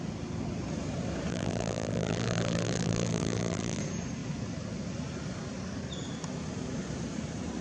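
Steady low rumble of a distant engine, swelling a little about two and a half seconds in.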